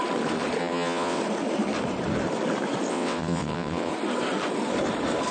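Creek water rushing under a small footbridge, a steady noisy wash, with a few low thumps about two thirds of the way through.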